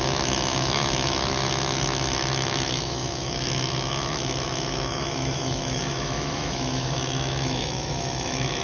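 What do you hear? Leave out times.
Pneumatic air scribe (air pen) running continuously with a steady buzzing hum, chipping bulk shale matrix off a fossil block.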